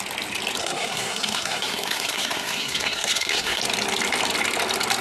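Water pouring from a pipe into a tank of water, a steady splashing and bubbling.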